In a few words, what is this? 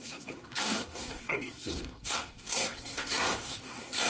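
clattering objects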